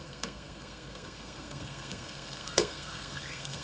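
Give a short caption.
Sliced onions and cumin seeds sizzling in hot oil in a wok, with about five sharp clicks of a metal slotted spoon knocking the pan as they are stirred. The onions are at an early stage of frying, still pale and not yet browned.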